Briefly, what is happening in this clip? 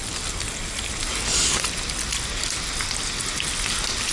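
Wet mud squelching and splashing as an adult wild boar and its striped piglets root and wallow in a muddy forest wallow: scattered wet clicks and slops.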